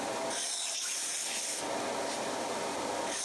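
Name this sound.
fountain pen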